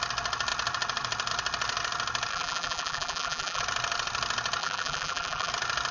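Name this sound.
camera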